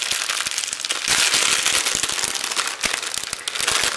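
Clear plastic bag crinkling as hands work a small remote control out of it, the rustling busiest from about a second in until about three seconds.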